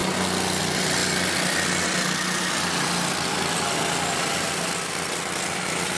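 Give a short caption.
Dune buggy engine running and revving as the buggy drives over sand, its pitch rising and falling.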